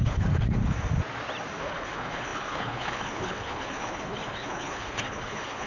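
Low rumbling thumps that cut off abruptly about half a second in, followed by quiet garden ambience: birds chirping, with a thin high call repeating about twice a second.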